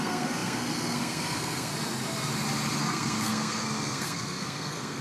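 A line of tow trucks driving slowly past, engines running, giving a steady traffic noise.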